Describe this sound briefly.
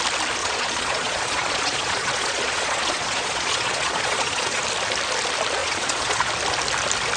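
Shallow rocky stream running fast over stones and small drops: a steady, even rush of splashing water, bright and hissy with little low rumble.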